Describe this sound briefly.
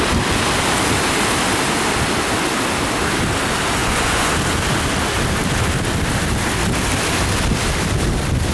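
Ocean surf breaking and washing up on the beach, a steady rushing noise, with wind buffeting the microphone.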